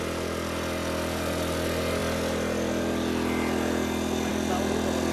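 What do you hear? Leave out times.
Yikito EU22i soundproofed petrol inverter generator starting up and running.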